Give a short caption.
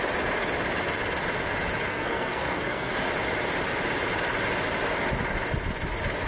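Steady hiss of a taxiing Airbus A320's CFM56 jet engines at idle thrust, heard from a distance.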